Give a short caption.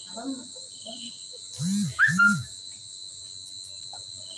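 Insects, likely crickets, chirping in a steady high drone throughout.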